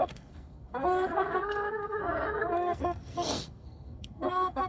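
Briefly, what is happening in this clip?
Chickens calling: three long drawn-out calls.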